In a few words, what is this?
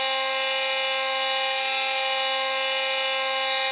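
goal horn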